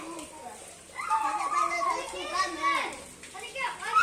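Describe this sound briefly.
Young children's high-pitched voices shouting and calling out as they play, in bursts with brief lulls.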